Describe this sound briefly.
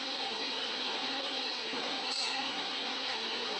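Steady drone and hiss of workshop machinery with several steady tones in it, and a few short metallic clicks from the aluminium bearing cap and pliers being handled.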